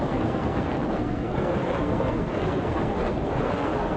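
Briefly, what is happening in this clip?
Steady wind and road noise of a motorcycle riding along a street, with wind buffeting the microphone.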